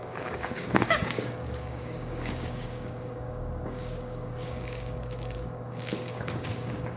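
Small dogs tussling over a plush toy on a couch: a short flurry of scuffling and clicks about a second in, then quiet with a steady hum in the room.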